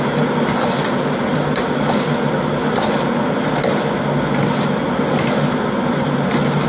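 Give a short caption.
Kitchen knife shredding cabbage on a thin plastic cutting sheet: an irregular run of short chopping taps over a steady low hum.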